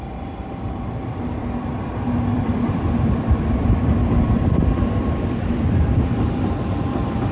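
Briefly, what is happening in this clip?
Shinkansen bullet train running past on the rails.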